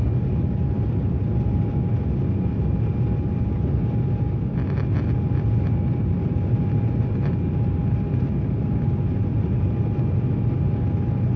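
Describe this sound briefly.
Jet airliner's engines at take-off and climb power, heard inside the passenger cabin: a steady, loud low rumble with a steady high-pitched whine over it.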